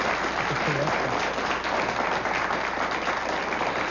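Studio audience applauding steadily, welcoming the show's guests.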